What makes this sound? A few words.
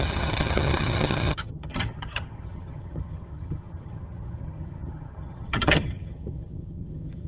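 door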